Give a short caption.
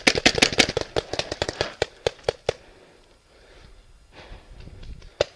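Paintball marker fire.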